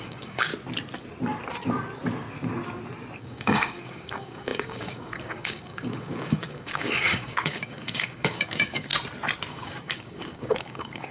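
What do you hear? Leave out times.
Close-up eating sounds: chewing and lip-smacking as rice and chicken curry are eaten by hand, with many short, irregular clicks of fingers and food against steel plates.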